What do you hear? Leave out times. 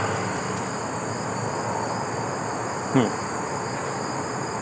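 Crickets trilling in a steady, high, continuous chorus.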